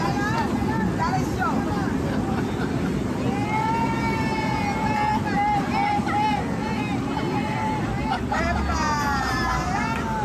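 Busy street crowd: many people talking, some voices close by, over a steady low rumble of city traffic.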